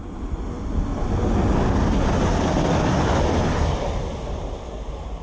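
Diesel passenger train running through the station on unelectrified track. The rush of wheels on rails and engine noise swells to a loud peak about one and a half to two and a half seconds in, then fades as it moves away.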